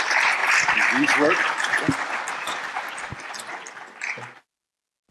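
Audience applauding, the clapping dying away gradually over about five seconds before cutting off suddenly.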